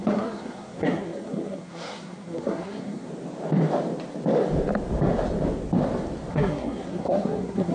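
Footsteps walking across a tile floor in an empty house, a step roughly every three-quarters of a second, with light knocks and scuffs between them.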